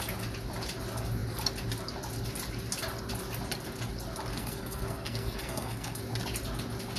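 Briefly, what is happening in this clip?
Light rain falling, with irregular drops ticking and pattering over a steady hiss. A faint steady low hum runs underneath.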